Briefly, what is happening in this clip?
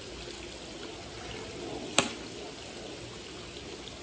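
Water trickling steadily into a swimming pool from a water feature.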